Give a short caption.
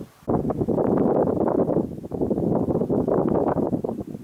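Wind buffeting the microphone in irregular gusts.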